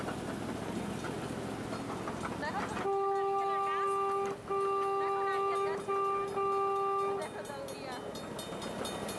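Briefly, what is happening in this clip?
Miniature ride-on train running along its track with a steady rumble and rail noise.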